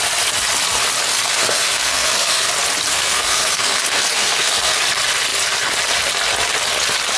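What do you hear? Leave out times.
Whole snapper frying in a pan of hot vegetable oil.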